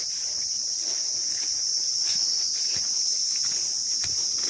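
A steady, high-pitched insect chorus, with soft footsteps and rustling as legs brush through wet grass.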